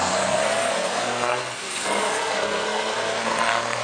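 Diesel engines of semi tractors drag racing at full throttle, running loud as they accelerate down the strip. The sound dips briefly about one and a half seconds in and picks up again.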